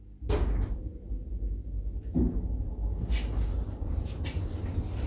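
Stannah passenger lift setting off upward: a clunk about half a second in, then a steady low rumble of the car travelling, with another knock a couple of seconds later.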